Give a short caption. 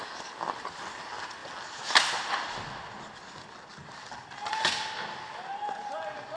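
Ice hockey skates scraping on the ice close by, with two sharp cracks.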